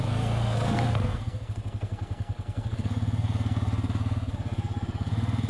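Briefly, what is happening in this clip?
Side-by-side utility vehicle's engine running steadily at low speed over a rough dirt trail, heard from inside the cab.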